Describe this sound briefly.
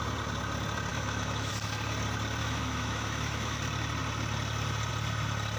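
Swaraj 855 FE tractor's three-cylinder diesel engine running steadily under load while driving a Shaktiman rotavator through wet mud.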